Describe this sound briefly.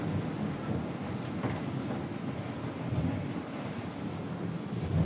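Onboard noise of an ocean-racing yacht under way: a steady low rumble and rush of water and wind on the hull.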